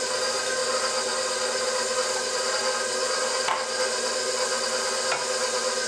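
Electric stand mixer running steadily, its flat beater turning flour in a stainless steel bowl, a constant motor hum. A couple of faint clinks from a utensil in a glass bowl.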